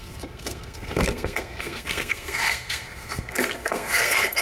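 Keys jangling and clicking as the key works the seat lock on a 2018 Honda Grom motorcycle, with a loud clunk about a second in, then clicks, rattles and scrapes as the seat is unlatched and lifted off.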